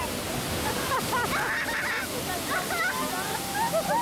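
A staged flash flood on a theme-park tram ride: a great volume of water pouring down the rocks beside the open tram, a steady loud rush, with riders' voices rising over it.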